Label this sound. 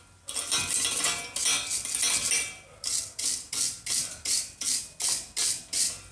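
wire brush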